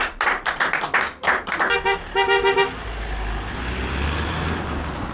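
Hand clapping for about two seconds, then a car horn tooting in two quick runs of short beeps. After the horn comes the low rumble of a car engine and tyres, which cuts off suddenly near the end.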